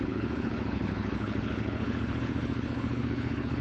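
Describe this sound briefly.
Triumph Scrambler 1200 XC's 1200 cc parallel-twin engine heard from the rider's seat, pulling away and accelerating several times, its pitch rising through each pull and dropping as the throttle closes or the gear changes.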